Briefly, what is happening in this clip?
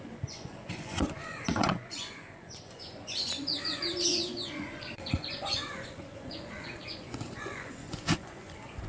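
A kitchen knife chopping red onion on a wooden cutting board, with sharp, irregular knocks. Birds chirp in the background.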